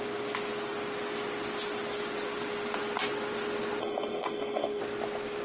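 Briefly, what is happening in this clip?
Handling noise as a bone is moved about and set down on a laptop: a few light clicks and taps.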